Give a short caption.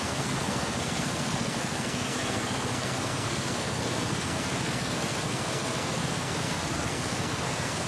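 Fast, shallow river rushing over rocks: a steady wash of water noise that holds even throughout.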